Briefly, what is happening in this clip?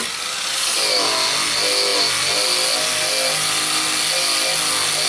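Eastwood Contour SCT surface conditioning tool with an abrasive wheel running against a car's painted trunk lid, stripping the paint.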